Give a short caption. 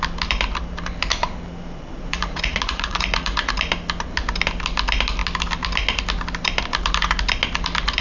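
Fast touch typing on a Tofu 60 mechanical keyboard with a brass plate, lubed and filmed Everglide Dark Jade switches and blank PBT OEM keycaps.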